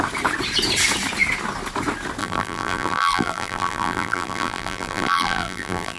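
Mixed flock of ducks, chickens and geese feeding from a pan: a steady clatter of pecking and scuffling, with two short loud calls from one of the fowl about two seconds apart, each falling in pitch.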